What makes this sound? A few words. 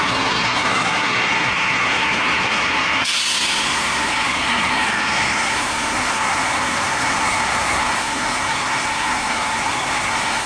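vehicle horn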